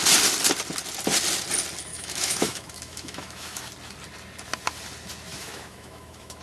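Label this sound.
plastic bag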